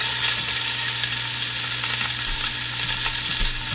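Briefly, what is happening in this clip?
Garlic and onion sizzling in hot cooking oil in a pan while being stirred.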